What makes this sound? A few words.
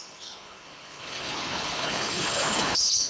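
songbird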